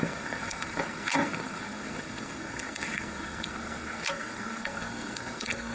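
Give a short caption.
Sharp clicks at irregular intervals over a faint steady hiss.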